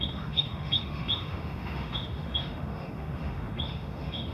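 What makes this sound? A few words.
bird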